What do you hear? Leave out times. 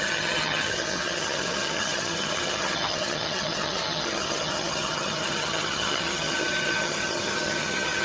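Handheld hairdryer running steadily, blowing air with a faint whine.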